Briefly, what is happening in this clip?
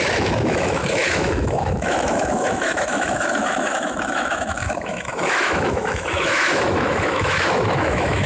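Wheels rolling over rough, cracked, grit-strewn asphalt.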